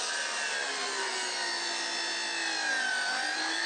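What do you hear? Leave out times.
Electric power saw cutting firewood.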